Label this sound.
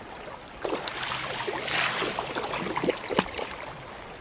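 water splashing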